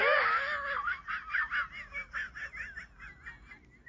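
A woman laughing hard at her own joke: a loud burst of laughter at the start that trails off into a long run of short, high-pitched, squeaky pulses, about four a second, growing fainter.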